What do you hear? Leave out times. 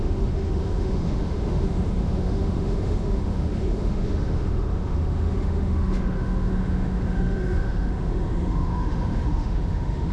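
An MRT-3 light rail train running, heard from inside the car: a steady rumble of wheels and traction motors.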